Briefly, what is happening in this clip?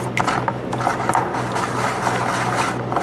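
A stiff brush scrubbing a rusty steel T-handle tap wrench in a shallow tray of liquid, in quick, uneven strokes.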